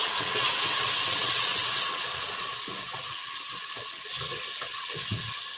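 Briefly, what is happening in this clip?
Water just added to onion-and-spice masala frying in hot ghee, hissing and sizzling loudly and steadily as it boils off in an aluminium pot. A spatula stirs and scrapes the pot underneath.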